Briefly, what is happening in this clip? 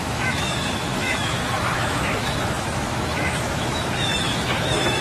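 Birds calling again and again in short high calls over a steady rush of river water.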